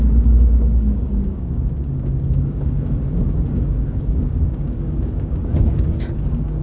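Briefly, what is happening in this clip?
School bus engine and road noise heard from inside the moving bus.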